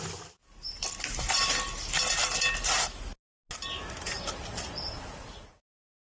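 Stew simmering in a kazan for a moment, then a run of light clicks, taps and rustles from salad preparation: greens handled in a bowl and a knife cutting radishes on a wooden board. The sound cuts off suddenly about a second before the end.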